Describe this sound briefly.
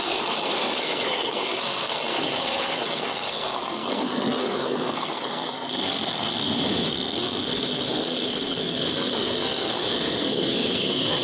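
Vehicle engines running and revving, their pitch rising and falling again and again.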